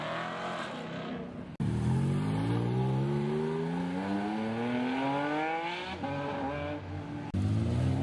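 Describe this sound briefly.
Several sports cars accelerate hard away from the spot one after another.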